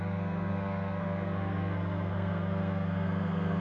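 Buckeye powered parachute's engine and propeller droning steadily in level flight at a held throttle setting, a low steady hum growing slightly louder as the aircraft approaches.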